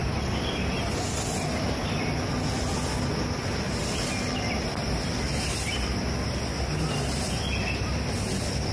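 Outdoor ambience: steady background noise with a high, even insect drone, and a single sharp click about four and a half seconds in.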